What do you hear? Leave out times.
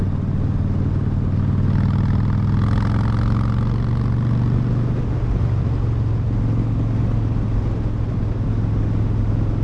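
A 2017 Harley-Davidson Street Bob's V-twin engine running loud through Vance & Hines Short Shot exhaust pipes, at a steady cruise on the road.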